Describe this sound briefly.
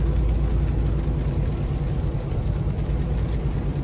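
Semi truck's engine and tyres on a wet highway heard from inside the cab.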